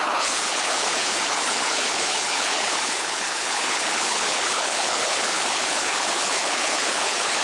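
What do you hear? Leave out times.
Small waterfall, a stream cascading over large boulders: a steady, loud rush of water.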